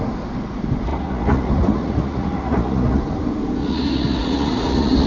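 An articulated electric tram rolls past close by: its wheels rumble on the rails with a few sharp clicks, under a steady motor hum. About three and a half seconds in, a high steady whine comes in.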